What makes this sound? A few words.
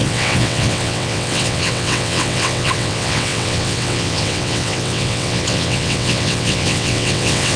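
fish scaling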